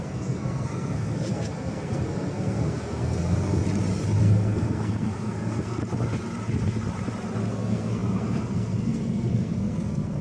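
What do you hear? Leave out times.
Inside the cab of a 2013 Nissan Frontier pickup on the move: steady engine hum under tyre and road noise.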